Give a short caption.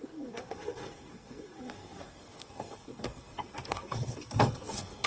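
Wood pigeons cooing softly, a low repeated coo, with a few sharp clicks and knocks.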